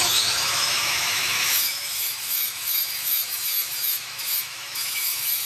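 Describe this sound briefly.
Electric grinder spinning up and grinding a steel motor-mount piece.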